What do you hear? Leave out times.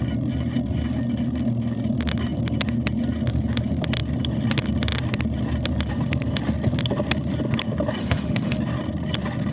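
Mountain bike ridden over a muddy, stony track, heard from a camera on the bike or rider: a steady rumble of tyres and wind on the microphone, with frequent rattling clicks and knocks from the bike.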